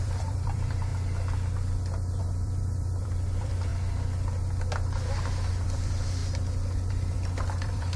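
A steady low hum, with faint scattered clicks and whirs from a NAO humanoid robot's joint motors as it rises to standing and begins to sit down again.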